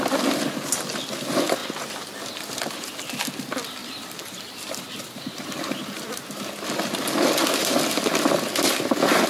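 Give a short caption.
Rustling and knocking of freshly cut date bunches, their long stalks brushing and clattering in irregular bursts as they are handled and set down into a basket.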